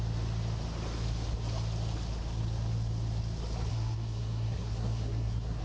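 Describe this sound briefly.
A sailing yacht's inboard engine running steadily with a low hum, under the rush of wind and sea water along the hull.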